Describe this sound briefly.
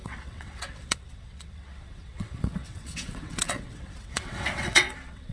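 Small fire of dry grass and twigs catching and burning.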